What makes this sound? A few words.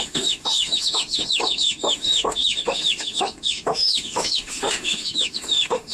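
chicks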